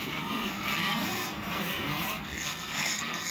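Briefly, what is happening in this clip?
A pack of small youth motocross bikes racing, several engines revving at once with their notes rising and falling and overlapping.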